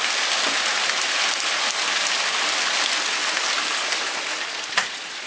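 Steady rain falling on paving, heard through an open back door as an even hiss. About four and a half seconds in it drops away with a couple of sharp knocks as the door is shut.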